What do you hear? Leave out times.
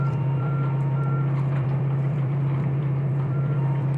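Steady low drone of large diesel machinery.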